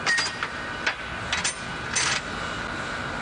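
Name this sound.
hand tools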